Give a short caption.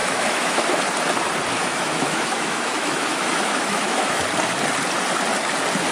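A shallow river running fast over stones in a riffle, making a steady, even babbling rush of water.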